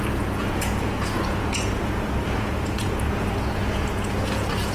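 Eating rice and fish curry by hand from a steel plate: fingers mixing and squishing the wet rice, with chewing and a few short sharp clicks.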